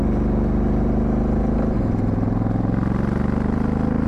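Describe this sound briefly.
Honda Africa Twin CRF1100's 1084 cc parallel-twin engine and exhaust pulling steadily under way while riding.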